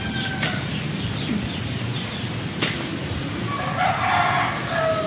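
A rooster crowing: one long crow about four seconds in, falling in pitch at its end, with the tail of another call fading out at the very start.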